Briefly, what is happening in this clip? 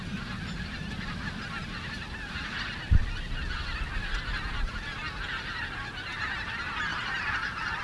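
A flock of wild geese calling.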